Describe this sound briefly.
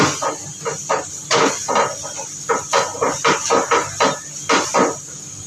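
Spatula knocking and scraping against a frying pan in quick, irregular strokes as garlic is stir-fried in hot oil.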